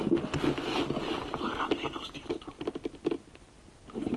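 Close handling noise from a rifle-mounted camera: irregular scrapes, rustles and small knocks as the shooter shifts against the rifle stock. The noise eases off near the end.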